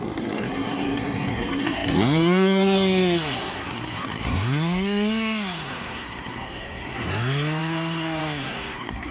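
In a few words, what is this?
chainsaw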